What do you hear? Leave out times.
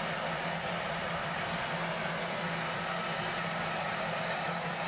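Standing Lancashire & Yorkshire Railway steam locomotive giving off a steady hiss with a low hum underneath, unchanging throughout.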